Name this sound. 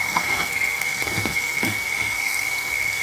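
sizzling food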